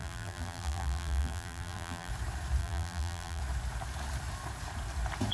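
Hands kneading soft bread dough in a metal pot: faint, irregular soft squishing and handling sounds over a low steady rumble, with a brief high-pitched tone near the end.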